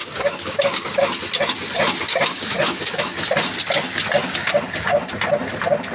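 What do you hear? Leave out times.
Super Nafees 22 single-cylinder horizontal diesel engine running steadily with a heavy flywheel.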